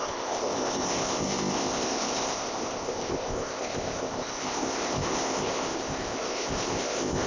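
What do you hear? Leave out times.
Small waves breaking and washing up a sandy beach.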